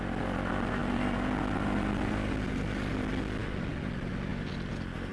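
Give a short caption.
KTM RC 390 single-cylinder engine running as the bike rides along, heard from the rider's position with wind and road noise. The engine note holds fairly steady.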